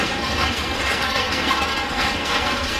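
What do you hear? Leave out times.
Big Thunder Mountain Railroad's mine-train coaster cars running along the track, heard from a seat on board: a steady, loud mechanical clatter and rumble with a constant hum in it, with no break or change.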